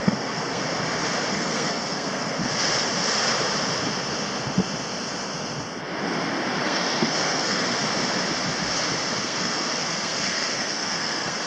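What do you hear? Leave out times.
Sea surf breaking and washing along a beach, a steady rushing wash with wind buffeting the microphone.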